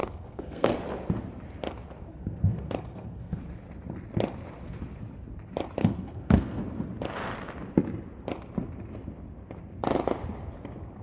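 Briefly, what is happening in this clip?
Fireworks going off.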